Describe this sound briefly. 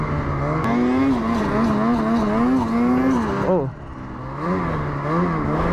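Ski-Doo Freeride 146 Turbo snowmobile's two-stroke engine running under way.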